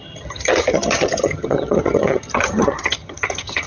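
German Shepherd chewing and mouthing a plastic bottle on concrete: irregular crackling crunches of the plastic, starting a little under a second in.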